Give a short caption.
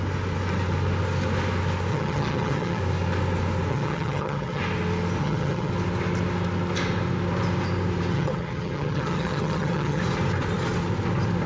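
A tracked demolition excavator's diesel engine running, with metallic clanks and rattles as the machine works.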